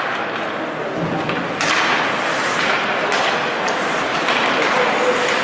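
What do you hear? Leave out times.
Ice hockey game in play in an indoor rink: sticks, puck and bodies knock and thud against the boards in frequent sharp impacts, under a continuous hubbub of players' and spectators' voices.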